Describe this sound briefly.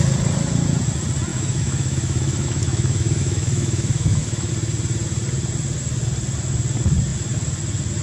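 A small engine running steadily at an even low pitch, with a thin, high, steady whine over it.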